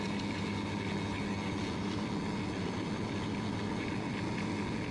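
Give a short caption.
Woodturning lathe running steadily while a tool cuts a spinning blank of melted crayon wax into shavings.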